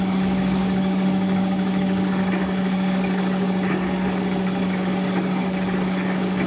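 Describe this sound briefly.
Front-loading washing machine spinning at a steady high speed.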